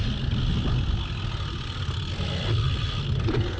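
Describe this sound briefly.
Wind buffeting an action camera's microphone while a single-speed cyclocross bike is ridden.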